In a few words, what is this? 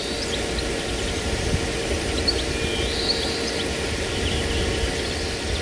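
bird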